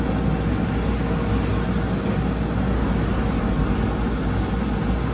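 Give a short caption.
Air fryer's fan running with a steady hum while it preheats.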